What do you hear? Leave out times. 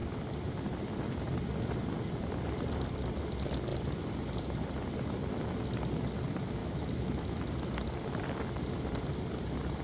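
Steady rush of wind buffeting the microphone of a bicycle-mounted camera on a fast downhill ride, mixed with the rumble of the tyres on the road.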